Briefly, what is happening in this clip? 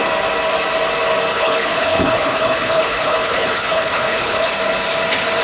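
Electric motor of a vehicle person-hoist seat running steadily with a whine as it lifts the seated person.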